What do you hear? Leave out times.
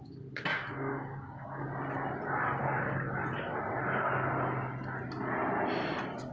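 Handling noise from gloved hands fitting the throttle cable and fuel line onto a lawnmower carburetor.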